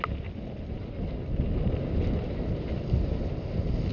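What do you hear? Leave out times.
Mountain bike riding downhill on a dirt trail: wind noise on the helmet camera's microphone and tyre rumble that swell and fade with speed, with about half a dozen sharp knocks from the bike jolting over bumps.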